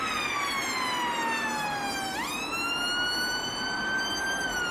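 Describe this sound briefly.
Mercedes ambulance driving past on blue lights with no siren sounding, its engine and tyre noise fading away and building again as traffic follows.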